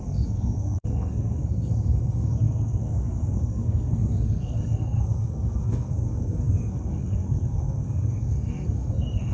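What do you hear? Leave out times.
Outdoor ambience: a steady low rumble on the microphone under a steady high insect drone.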